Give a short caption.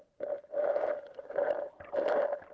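Underwater sound through a camera's waterproof housing.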